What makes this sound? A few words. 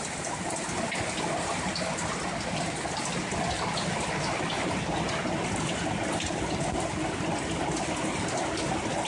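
rain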